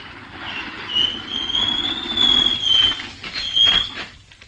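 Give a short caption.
A hidden door in a rock wall opening: a sudden thud as it starts.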